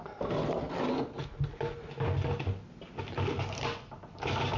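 Irregular clunks, knocks and scrapes as a waste-oil drain barrel and its funnel top are handled and set back in place.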